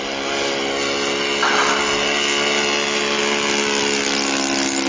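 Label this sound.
model airplane engine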